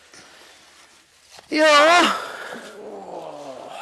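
A person's loud, drawn-out 'ooh' with a trembling pitch about two seconds in, sinking into a lower groan that falls away: an effortful groan while sitting down on a stone bench.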